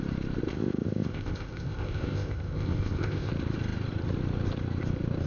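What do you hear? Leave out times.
Hero XPulse 200 4V motorcycle's single-cylinder engine running as the bike is ridden, with a few sharp knocks along the way.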